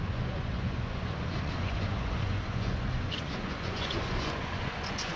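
Steady low rumble of street traffic at an intersection, with wind on the microphone.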